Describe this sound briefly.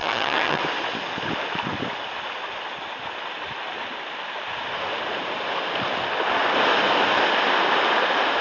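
Small waves washing up on a sandy beach.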